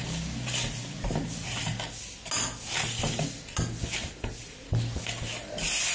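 Hands kneading flour dough in a stainless steel bowl: soft rubbing and scraping with a few sharp knocks against the bowl, the sharpest about two seconds in, over a steady low hum.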